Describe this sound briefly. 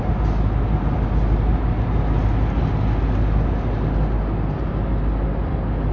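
Tugboat's diesel engine running as it moves off down the river: a steady low rumble with a faint hum above it, slowly fading as the boat draws away.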